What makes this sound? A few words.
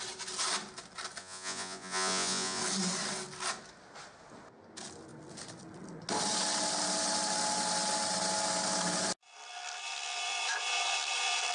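lathe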